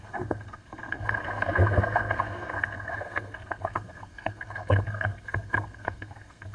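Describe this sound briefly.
Kayak being paddled: double-bladed paddle strokes splashing and dripping in the water in irregular swells, with sharp knocks and clicks now and then against the plastic sit-on-top hull.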